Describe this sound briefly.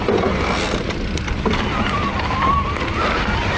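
Electric mountain bike climbing a dirt trail: the Bosch CX mid-drive motor whines, its pitch drifting up and down with pedalling, over tyre rumble and scattered clicks and knocks from the bike on rough ground.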